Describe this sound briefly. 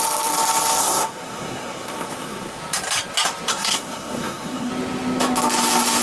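MIG welder arc crackling and hissing steadily with a hum through two welds on steam pipe bends.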